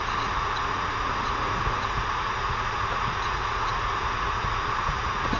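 Steady, even hiss of background noise with no other sound: the recording's noise floor.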